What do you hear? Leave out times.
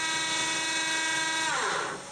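Haas VF-5/50 CNC vertical mill's 50-taper spindle running with no tool in a steady whine of several tones.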